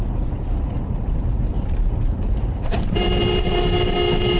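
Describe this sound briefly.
Low road and engine rumble inside a moving car.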